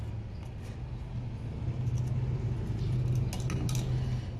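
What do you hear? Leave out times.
Screwdriver scraping and clicking against a motorcycle's aluminium cylinder head as old silicone sealant is cleaned off its gasket faces.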